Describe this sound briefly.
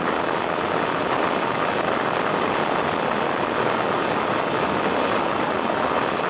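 Weedhopper ultralight's two-stroke engine running steadily in flight, mixed with heavy wind rush over the microphone.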